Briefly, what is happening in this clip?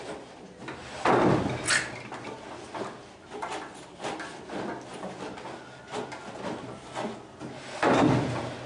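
Wooden upright treadle loom being worked by hand and foot.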